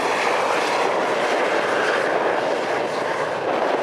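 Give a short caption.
Eurofighter Typhoon's twin jet engines on the takeoff roll.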